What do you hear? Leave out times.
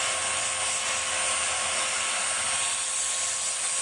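Small electric belt sander switched on, its motor whining up to speed and running steadily with a grinding hiss as the cut ends of metal threaded rods are held against the belt to deburr them.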